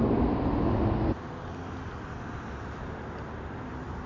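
Road traffic on the bridge overhead: a vehicle's engine and tyres loud for about the first second, then dropping suddenly to a steady, quieter traffic hum.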